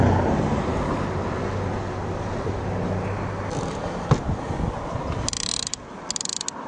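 Steady wind and road-traffic noise, then near the end three short bursts of rapid ratchet clicking from a Penn Squall conventional reel's clicker as line pays out.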